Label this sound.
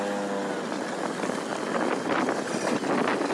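street noise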